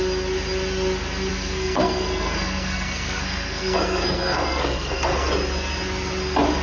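Steady hum of workshop machinery running, with two sharp knocks, one about one and a half seconds in and one near the end, and softer clatter in between as a hoisted log and its chain are handled.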